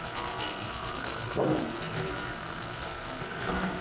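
Felt-tip marker scratching back and forth on paper in quick repeated strokes while a drawing is coloured in, with a single soft thump about one and a half seconds in.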